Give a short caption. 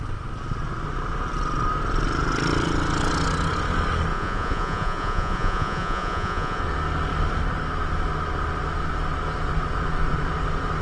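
Yamaha scooter running steadily while being ridden, its engine giving a steady hum with a constant higher whine over a low rumble of wind and road noise on the microphone.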